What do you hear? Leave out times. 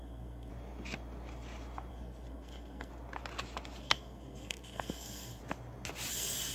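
Hands handling a paper envelope to seal it shut: scattered light clicks and taps.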